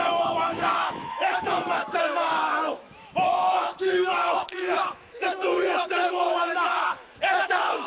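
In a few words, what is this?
haka chant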